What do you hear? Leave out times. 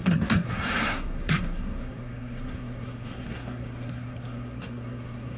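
Trading cards being handled on a table.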